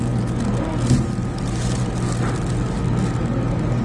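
Steady low background hum, like distant traffic, with faint far-off voices; a brief louder rustle about a second in.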